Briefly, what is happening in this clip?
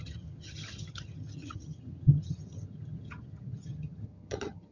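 Paper pages of a Hobonichi Cousin planner rustling and being turned, with small handling clicks and taps.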